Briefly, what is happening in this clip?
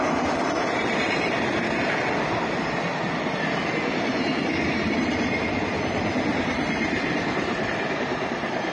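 An electric-hauled freight train of JR container wagons running past.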